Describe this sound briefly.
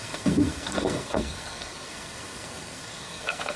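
A person shifting about on a plywood shed deck.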